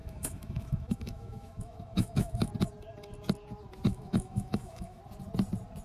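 Irregular small metallic clicks and taps as a screwdriver tip and brass socket contact strips are pressed and worked inside a plastic power-strip housing. The louder clicks come in a cluster near the middle and once more about five and a half seconds in.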